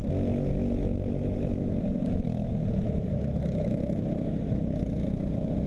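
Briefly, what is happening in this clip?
Racing kart engine at speed, its note dropping and climbing back again several times as the kart slows for corners and accelerates out of them.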